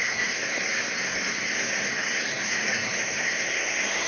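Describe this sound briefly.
Steady rush of running water, even throughout, with faint voices in the background.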